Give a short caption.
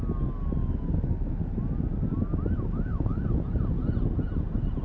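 Steady low road and wind rumble inside a car.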